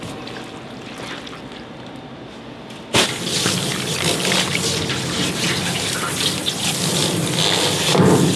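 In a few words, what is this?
tap water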